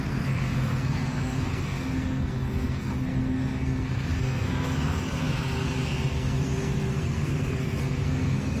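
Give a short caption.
Lawnmower engine running steadily at an even speed, a low hum that holds its pitch.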